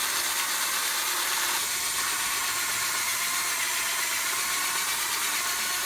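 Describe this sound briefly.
Cordless drill with a 3/8-inch bit drilling out a brake rotor rivet at the wheel hub.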